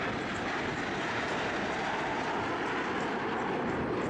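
Formation of BAE Hawk T1 jet trainers flying past, their jet engines making a loud, steady noise.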